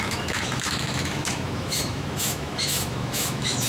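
Aerosol spray-paint can hissing in short bursts as paint is sprayed on, with a few clicks mixed in.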